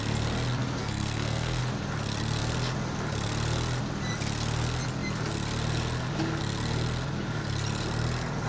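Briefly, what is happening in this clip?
Diesel engine of farm machinery running steadily.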